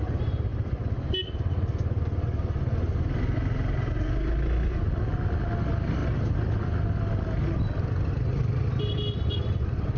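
Hero Xpulse 200 motorcycle running at riding speed, with wind rumbling on the microphone. A vehicle horn toots briefly about a second in, and again for about half a second near the end.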